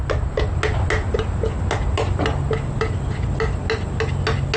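Steady, even ticking, about three and a half light ticks a second, each with a short ring, over a faint low hum.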